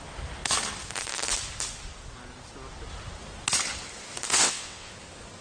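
Firework firing single shots at irregular intervals: three sharp pops, two of them followed by a short hissing burst as the shot flies.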